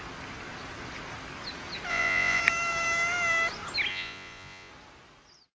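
Domestic tabby cat giving one long, steady-pitched yowl of under two seconds about one and a half seconds in, followed by a few short high squeaks.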